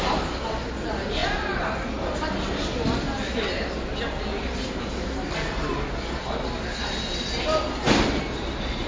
cologne -bonn, airport, check in - koeln-bonn, flughafen, check in
menschen und geräte am check in
project: social ambiences/ listen to the people - in & outdoor nearfield recordings
25 April